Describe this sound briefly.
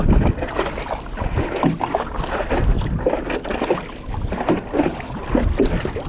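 Double-bladed paddle dipping and splashing into seawater stroke after stroke from a paddleboard, with water slapping and trickling around the board. Wind buffets the microphone in an uneven rumble.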